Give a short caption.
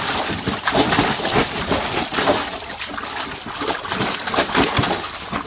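Large carp thrashing in shallow water in a tarp-lined boat well: a continual churn of splashing, broken by many sharp slaps of tails and bodies hitting the water.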